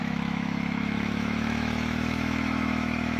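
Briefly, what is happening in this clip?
Air-cooled Sumo Rato petrol engine running steadily.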